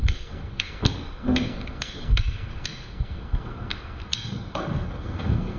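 Ratcheting plastic pipe cutter clicking as its jaws are worked shut on a plastic heating pipe: a run of sharp clicks, a couple a second, thinning out toward the end.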